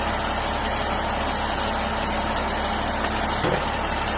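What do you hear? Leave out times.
Steady engine noise with a low hum and a thin high whine. Over it come a few sharp metal clicks from handling the Black Hawk's fuel cap, nozzle and refuelling panel.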